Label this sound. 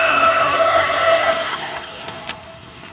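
log splitter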